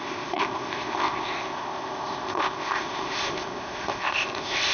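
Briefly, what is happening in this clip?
Plastic containers of dry cat food being handled while cats eat from them.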